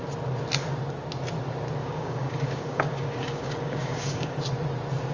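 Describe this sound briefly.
Scattered light clicks and crackles of paper handling: foam pop dots peeled off their backing sheet and pressed onto a strip of patterned paper, and the cardstock card base being picked up and set down. A steady low hum runs underneath.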